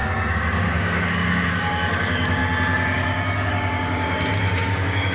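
Steady low mechanical rumble with a constant hum, like a large engine or machine running, with a few faint clicks near the end.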